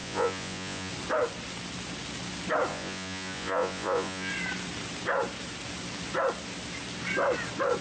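A dog barking: about a dozen short, sharp barks at irregular intervals, some in quick pairs, over a steady low hum.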